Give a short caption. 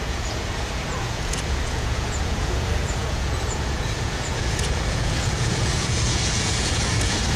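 Italian FS Class 625 2-6-0 steam locomotive and its train approaching and running alongside, a low rumble that grows steadily louder as it draws near.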